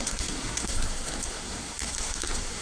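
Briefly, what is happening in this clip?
Computer keyboard typing: a run of light, irregular key clicks in short bursts as a phrase is typed.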